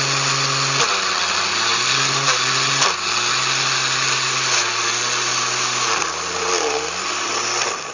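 Electric countertop blender motor running on chop mode with chunks of a cheese block in the glass jar. Its pitch sags and recovers several times as the cheese loads the blades, and it cuts off near the end.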